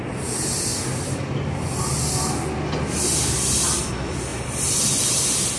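Subway train's air system hissing in about five separate bursts of roughly a second each, over a steady low hum from the train.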